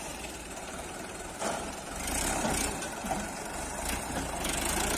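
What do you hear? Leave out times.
Sonalika 750 tractor's diesel engine running steadily while the hydraulic tipping trolley is raised.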